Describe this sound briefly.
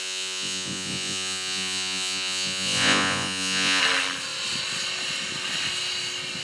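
Align T-Rex 500 RC helicopter in flight.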